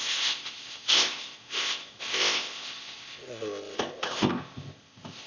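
Plastic bubble wrap being pulled off and crumpled by hand: loud crinkling and rustling that comes in several bursts.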